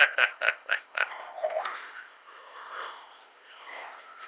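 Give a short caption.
A person laughing.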